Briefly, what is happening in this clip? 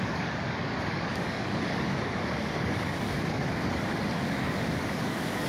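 Ocean surf breaking and washing around chunks of glacier ice, a steady rush of waves with wind on the microphone.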